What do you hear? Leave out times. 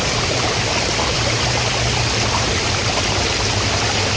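Steady rush of water flowing in a small stream.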